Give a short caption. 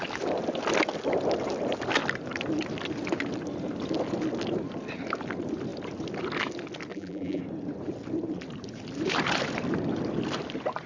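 Thick wet mud squelching and sucking as a person crawls and pushes through it on hands and knees, with irregular wet slaps and splashes.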